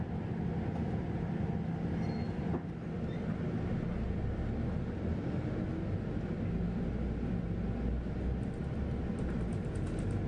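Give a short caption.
Scania K280UB bus heard from inside while underway: its 9.3-litre five-cylinder DC9 diesel runs steadily through the ZF Ecomat six-speed automatic, the engine note shifting in pitch as speed changes. Light rattles from the body come through now and then.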